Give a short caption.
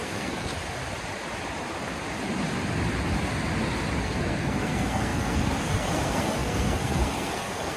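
Rushing whitewater in a man-made rapids channel, a steady hiss, with wind buffeting the microphone.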